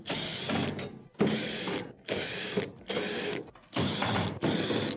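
Cordless drill/driver with a Phillips bit running in short repeated bursts, about six of them, backing screws out of a range's sheet-metal rear panel.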